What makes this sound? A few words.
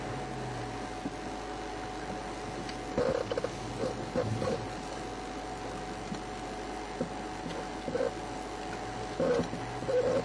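vehicle engine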